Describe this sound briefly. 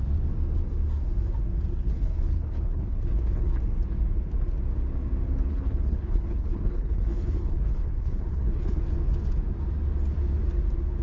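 A steady low rumble.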